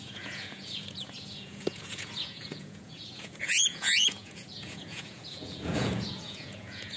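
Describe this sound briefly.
Cockatiels chirping.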